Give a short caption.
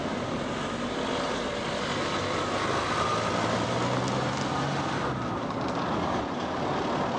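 Steady running noise of a motor vehicle's engine.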